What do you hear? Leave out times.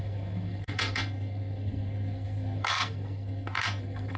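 Wooden toy pieces and stacking rings clicking and clacking as they are handled, set into a wooden shape-sorting board and slid onto its pegs: scattered sharp clicks at an irregular pace, with a few louder clusters of clacks. A steady low hum runs underneath.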